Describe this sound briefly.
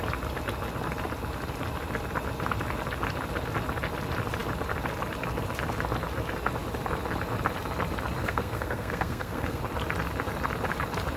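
Spicy dumpling hot-pot broth boiling hard in a small aluminium saucepan on a gas stove: steady bubbling with many small pops throughout.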